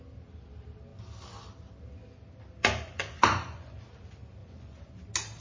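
Kitchen handling sounds: a brief rub, then three sharp knocks in quick succession about two and a half seconds in and another near the end, as the glass ketchup bottle is set down on the stone counter. A low steady hum runs underneath.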